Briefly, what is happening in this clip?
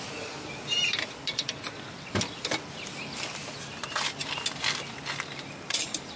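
Scattered metallic clicks and clinks of a socket and breaker bar being worked on a brake caliper bolt as it is tightened, coming in small clusters.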